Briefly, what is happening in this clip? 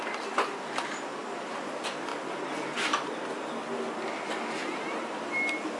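Steady outdoor ambient hiss on a balcony.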